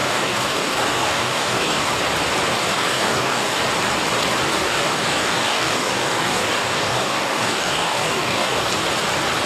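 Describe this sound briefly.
Steady rain falling on a garden, a constant even hiss of drops on plant leaves, wet paving and a water-filled flower pot.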